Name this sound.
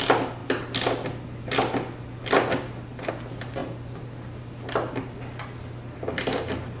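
ratchet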